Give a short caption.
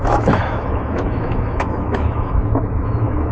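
Steady low rumble of the boat's twin Mercury outboard engines running at trolling speed, with wash from the sea.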